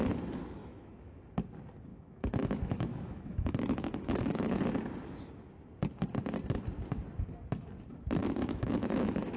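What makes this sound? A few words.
fireworks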